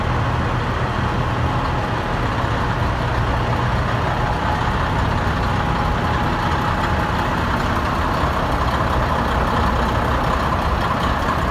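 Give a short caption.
Semi-truck engines running in a steady rumble that slowly grows louder.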